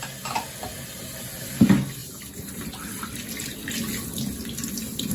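Kitchen tap running into a stainless steel sink while dishes are washed under the stream with a sponge, with two sharp knocks, about one and a half seconds in and again near the end.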